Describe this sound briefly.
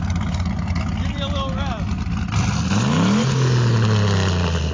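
Car engines at full throttle in roll races, heard from inside the cabin with road and wind noise.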